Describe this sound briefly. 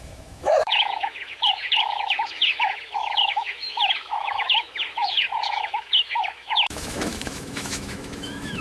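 A lamb bleats loudly.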